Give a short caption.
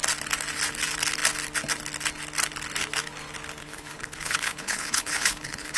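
A plastic 5x5x5 Rubik's cube being turned rapidly by hand: a dense clatter of clicks as its layers snap round, in runs with brief pauses between them.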